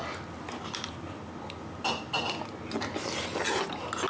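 Metal spoons clinking and scraping against earthenware ttukbaegi soup pots as two people eat, with a few scattered light taps.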